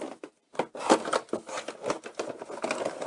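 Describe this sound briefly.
Cardboard box and plastic packaging rustling and scraping as the plastic pieces of a Play-Doh playset are lifted out, with many light knocks of plastic against cardboard.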